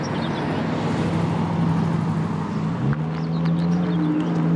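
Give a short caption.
Lotus Evora's 3.5-litre V6 running at low revs as the car rolls slowly past, growing louder.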